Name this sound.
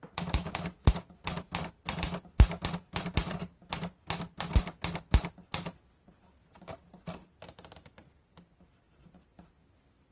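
typewriter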